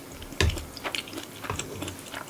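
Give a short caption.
Close-miked mouth sounds of eating stir-fried spicy pork and butter soy-sauce egg rice: steady chewing and biting, with many short sharp clicks.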